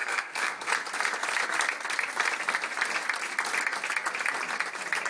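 Audience applauding: many hands clapping steadily after a sung duet.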